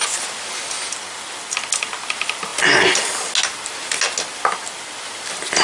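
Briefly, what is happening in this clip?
Small clicks, taps and scrapes of a hex key and bolts being worked out of the plastic engine cover of a Gardenline 4-in-1 petrol multi-tool.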